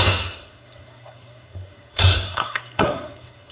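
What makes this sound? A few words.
mallet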